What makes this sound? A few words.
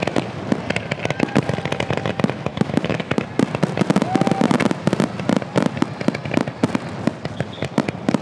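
fireworks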